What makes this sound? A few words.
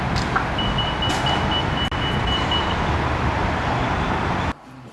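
traffic noise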